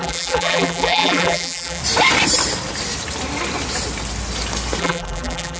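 Small electric RC rock crawler whirring in two short throttle bursts in the first half while its tires scrabble over rock, then running faint and steady.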